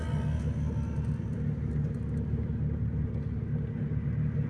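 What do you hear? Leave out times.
Steady engine and road noise of a car driving, heard from inside the cabin as a low hum. A few brief louder swishes pass over it.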